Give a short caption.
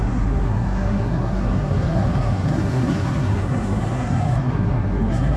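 ASV RT-40 compact track loader's diesel engine running steadily, heard from inside the operator's cab.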